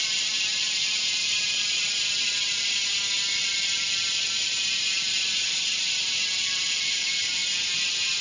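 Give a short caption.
AMP Prime carbon road wheel's freehub buzzing as the rear wheel freewheels.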